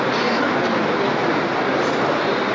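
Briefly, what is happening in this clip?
Steady, dense room noise with an indistinct murmur of voices.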